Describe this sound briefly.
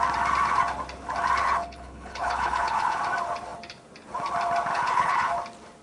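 Longarm quilting machine stitching in five short runs of rapid, even needle strokes over a steady motor whine, with brief pauses between runs.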